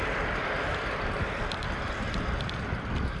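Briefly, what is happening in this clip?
Wind buffeting the camera's microphone over the steady rolling noise of a fixed-gear bike riding on smooth asphalt, with a few faint light ticks.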